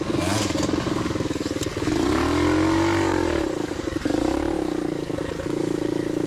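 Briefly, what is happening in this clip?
Suzuki DR 125 trail bike's single-cylinder four-stroke engine running at low to middle revs, the revs rising and falling again and again as the bike is ridden over rough ground, with some clatter from the bike.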